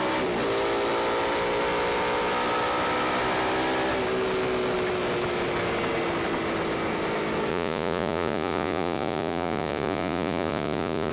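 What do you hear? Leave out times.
Suzuki SV650's V-twin engine running hard on a track lap, its pitch rising and falling with the throttle and stepping down at each gear change, over heavy wind rush past the bike.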